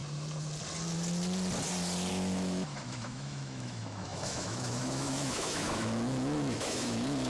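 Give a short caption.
Rally cars passing in turn on loose gravel, engines revving hard and falling back through gear changes and lifts, with gravel and tyres hissing and sliding under them.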